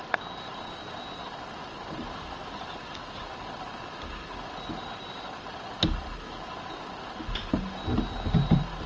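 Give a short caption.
Domestic electric sewing machine running slowly and stopping and starting while it sews a rolled hem through a hem folder.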